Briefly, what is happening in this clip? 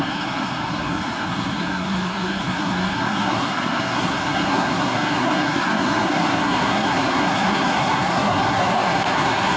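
Fendt tractor and Strautmann VS 2403 muck spreader working as the rig passes: engine noise mixed with the steady hum of the spreader's spinning beaters throwing out solid manure.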